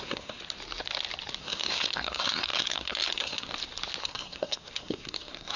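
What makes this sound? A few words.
plastic bag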